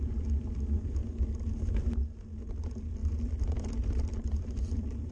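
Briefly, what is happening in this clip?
Mountain bike rolling fast over a gravel and stony forest track, heard through a camera mounted on the bike: a loud, steady low rumble of wind buffeting and tyre noise, with frequent small rattles and clicks from stones and the bike's frame.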